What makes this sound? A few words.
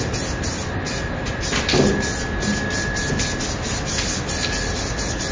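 spray paint can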